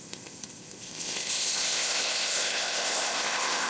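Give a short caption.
Crushed tomatoes poured into a hot pot of sautéed onion, garlic and tomato paste in olive oil.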